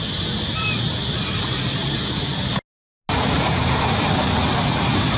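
Steady outdoor background noise with no clear source, broken by a half-second dropout to silence about three seconds in at a cut, then resuming slightly louder. A faint short chirp sounds about a second in.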